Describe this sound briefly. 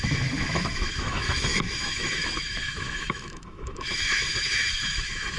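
Spinning fishing reel being cranked while the rod is jigged, its gears whirring, with knocks and scrapes as the rod and reel are handled.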